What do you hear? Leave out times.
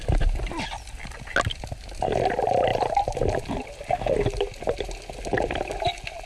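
Underwater sound picked up by a submerged camera: a shifting wash of moving water with scattered clicks and knocks.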